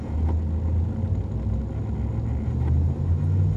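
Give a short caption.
RC rock crawler's Holmes Hobbies Revolver brushless motor and portal-axle drivetrain humming at crawl speed.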